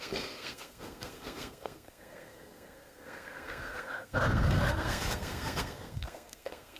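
Footsteps and clothing rustle picked up by a clip-on microphone, with a sudden loud thump and rustling about four seconds in that fades over a couple of seconds.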